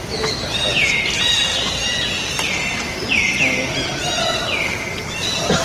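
A bird calling over and over, faint: short high notes that each drop quickly in pitch and level off, about two a second.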